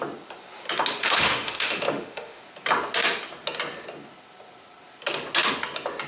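Torque wrench ratcheting as the lower ball joint nut is tightened: three bursts of quick metallic clicks, one for each stroke of the handle, about two seconds apart.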